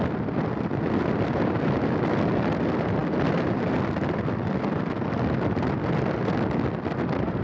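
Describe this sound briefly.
Car driving along, heard from inside the cabin, with wind buffeting the phone microphone over the steady noise of the moving car.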